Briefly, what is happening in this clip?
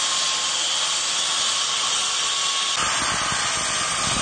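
Maktec hand-held circular saw ripping a long wooden board lengthwise.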